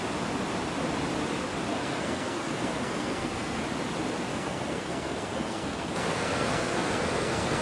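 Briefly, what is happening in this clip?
Ocean surf breaking on a beach, a steady wash of noise.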